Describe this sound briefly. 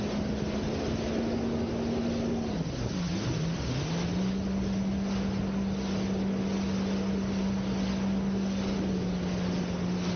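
Motorboat engine running at speed with a steady hum.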